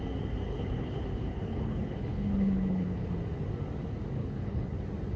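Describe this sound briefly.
Steady rumble inside an elevated metro train car as it pulls out of a station.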